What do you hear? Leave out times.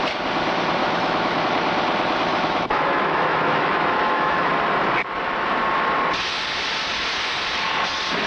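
Machinery of an automated newspaper plant running: a loud, steady mechanical noise from conveyors and bundling machines, with faint steady tones. It changes abruptly in character several times.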